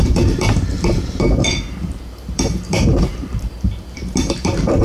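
Steak knife and fork scraping and clinking against a ceramic plate while cutting through a ribeye steak, in irregular strokes.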